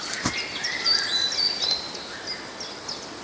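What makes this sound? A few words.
birds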